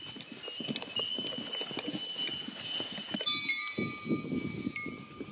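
Hikers' footsteps on a dirt forest trail, then on a wooden boardwalk from about three and a half seconds in, with small bells jingling and ringing over the steps.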